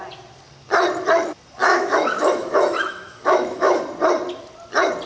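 Great Pyrenees barking loudly and repeatedly, the barks coming in quick pairs and threes about a dozen times, with another dog heard barking in the background.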